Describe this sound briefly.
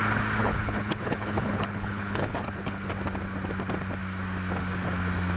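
Toyota Echo's 1.5-litre four-cylinder exhaust through a Scion xA TRD axle-back muffler, heard close at the tailpipe while driving.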